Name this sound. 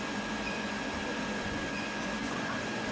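machinery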